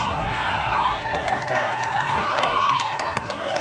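Several voices shouting and calling over one another, from players and touchline spectators during open play in a youth rugby match, with a few short sharp knocks.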